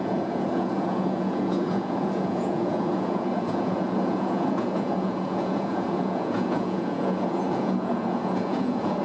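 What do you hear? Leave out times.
Running noise of a moving passenger train heard from inside the carriage: a steady rumble of wheels on rail.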